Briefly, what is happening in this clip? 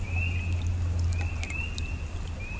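Frogs calling over a steady hiss. First comes one long, unbroken high trill.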